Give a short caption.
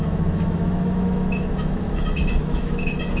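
Heuliez GX 127 city bus engine running at a steady note.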